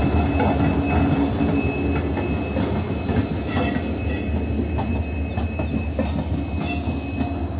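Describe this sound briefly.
Indian Railways diesel locomotive hauling a single LHB end-on-generator coach slowly past at close range. The engine drones steadily under a thin, high, steady wheel squeal, with occasional clicks of wheels over rail joints.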